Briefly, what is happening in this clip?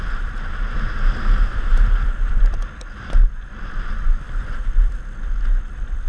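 Downhill mountain bike rolling fast over a rough dirt trail: a continuous rush of wind buffeting a helmet-mounted camera.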